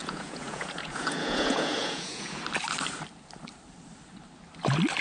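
Close crackling and rustling handling noise with small clicks, dropping quiet for a moment, then a sharp knock about four and a half seconds in followed by more clicks.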